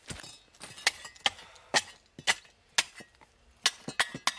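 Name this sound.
rubble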